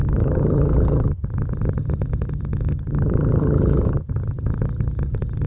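Tabby cat purring in a continuous pulsing rumble that goes louder and softer in turn, with a louder stretch about every three seconds.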